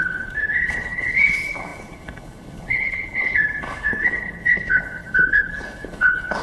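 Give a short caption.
A person whistling a short tune.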